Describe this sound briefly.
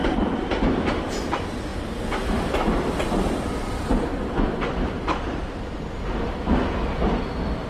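Ichibata Electric Railway 1000 series electric train running over the yard tracks, its wheels clacking over rail joints and points.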